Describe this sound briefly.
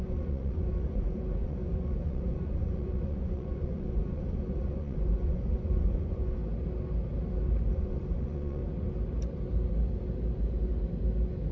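Steady engine rumble and hum of an Airbus A320-family airliner heard inside the passenger cabin while it taxis, holding an even level with no spool-up.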